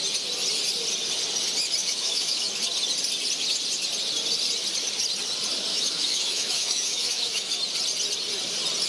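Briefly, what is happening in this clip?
Dense chorus of many caged show finches singing and chirping at once: a continuous high twittering that keeps up without a break.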